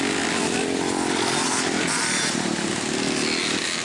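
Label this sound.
ATV engine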